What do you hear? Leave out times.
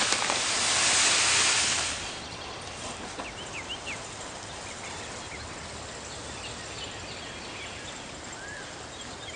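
Granular soil amendment poured from a bag into a plastic broadcast spreader hopper.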